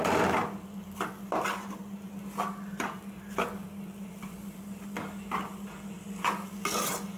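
Steel spoon scraping and knocking against a metal pan in irregular strokes while stirring grated coconut and jaggery, the jaggery just added and being worked in to melt.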